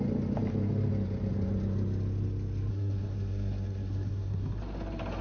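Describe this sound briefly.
An engine running steadily.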